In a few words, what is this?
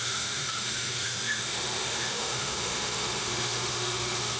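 track saw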